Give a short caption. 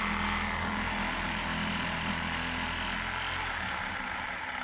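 Reciprocating saw with a carbide-tipped thick-metal blade cutting cast iron drain pipe: a few light handling knocks.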